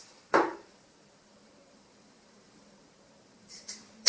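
A Harrows Elite 23 g tungsten steel-tip dart thrown and striking a bristle dartboard once, a sharp thud about half a second in, just after a faint swish of the throw.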